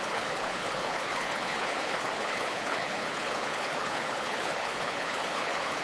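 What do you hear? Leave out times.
Shilabati River in flood, rushing and churning over rocky rapids: a steady, even rush of turbulent water.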